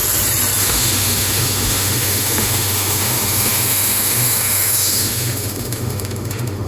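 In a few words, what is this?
frying food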